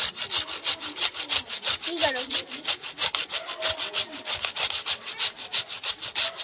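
Peeled raw potato being grated on a flat stainless-steel hand grater, a steady rasping scrape repeating about five times a second.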